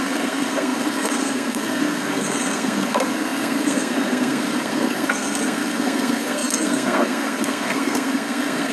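Light, scattered clicks and taps of hand work on a Braun hand blender's parts, over a steady low hum. Faint high chirps come now and then.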